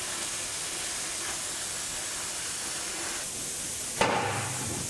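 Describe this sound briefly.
Plasma cutter cutting out a car's shock tower.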